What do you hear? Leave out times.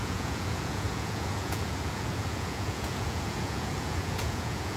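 A river swollen by heavy rain rushing steadily over rapids, heard through the forest. A few faint clicks from footsteps on the trail.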